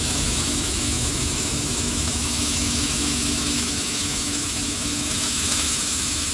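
Green vegetables frying in oil in a pan over a wood fire: a steady sizzle.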